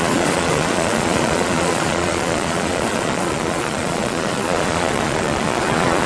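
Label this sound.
ocean waves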